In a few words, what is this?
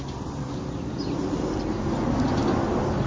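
animal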